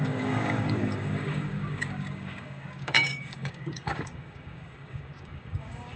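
A motor vehicle's engine hum that fades away over the first three seconds as it passes. About three seconds in, a sharp metallic clank with a brief ring as cast-iron hand pump parts knock together, followed by a few lighter knocks.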